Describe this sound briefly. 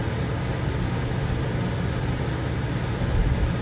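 Steady low hum from a running room appliance.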